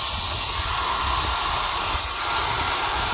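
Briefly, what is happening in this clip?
Small handheld hair dryer running.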